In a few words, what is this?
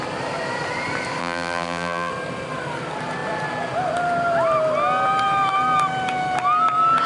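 siren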